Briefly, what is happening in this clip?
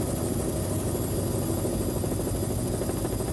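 Birds and insects chirping.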